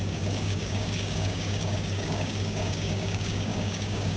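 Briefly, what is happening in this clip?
Electric table-top wet grinder running steadily, its roller stone turning through soaked peanuts and dal while water is poured into the drum, over a steady motor hum.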